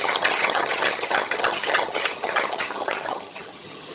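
Audience applause, many hands clapping, thinning out and dying away about three and a half seconds in.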